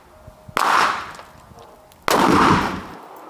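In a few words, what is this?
gunshot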